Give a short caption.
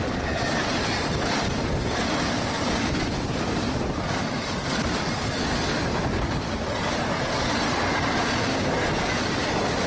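Freight train of double-stack container well cars rolling past at speed: a steady rumble and clatter of steel wheels over the rail, with faint wheel squeal.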